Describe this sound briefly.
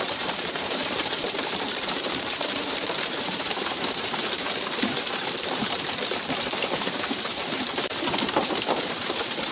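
Steady hiss of the tuna boat's water sprayers jetting spray onto the sea surface beside the hull. The sound holds at an even level throughout.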